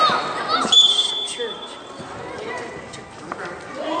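Shouting and chatter from players and spectators, with one steady high whistle blast about a second in, typical of a referee's whistle stopping play.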